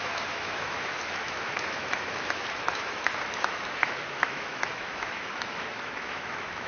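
Audience applauding steadily, with a handful of louder single claps standing out through the middle.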